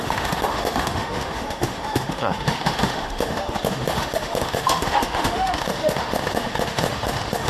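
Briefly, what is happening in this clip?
Paintball markers firing, many sharp shots in rapid strings.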